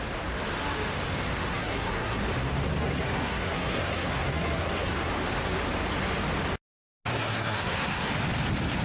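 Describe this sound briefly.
Wet-road traffic in the rain: a steady hiss of rain and tyres on wet tarmac, with the low engine rumble of a Bentley Continental GT moving off slowly, swelling and fading.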